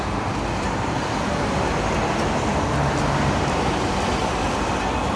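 Steady road traffic noise, an even rush with no single vehicle standing out.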